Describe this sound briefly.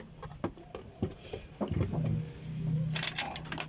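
Plastic clicks and knocks as cables are handled and plugged into a thermal label printer.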